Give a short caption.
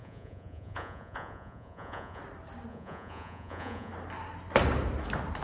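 Table tennis ball clicking off rackets and the table in quick succession.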